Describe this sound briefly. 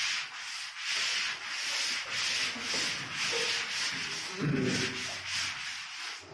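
A whiteboard being wiped clean: the eraser rubs across the board in quick back-and-forth strokes.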